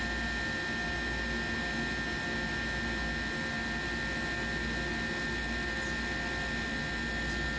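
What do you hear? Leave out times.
Tsugami SS327-5AX Swiss-type CNC lathe machining under flood coolant: a steady, loud running sound with several held high whining tones over a hiss of spraying coolant.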